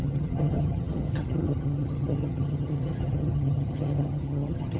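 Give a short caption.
Interior running noise of the Sunrise Izumo sleeper express: a steady low rumble of the train moving along the rails.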